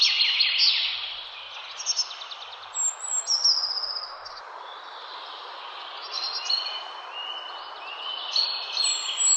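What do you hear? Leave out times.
Songbirds singing.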